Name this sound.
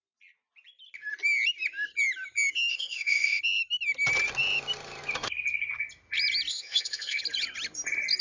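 birds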